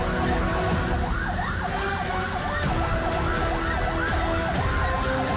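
Ambulance siren in a fast yelp, sweeping up and down in pitch a few times a second without a break, heard from inside the ambulance's cab over the low rumble of the vehicle on the road.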